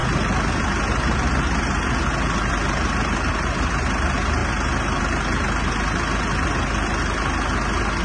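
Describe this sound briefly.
Mercedes-Benz Sprinter 314 CDI diesel van idling steadily.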